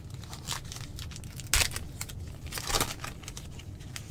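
A Topps Gypsy Queen baseball card pack wrapper being torn open by hand, faint crinkling with two louder rips about two and three seconds in.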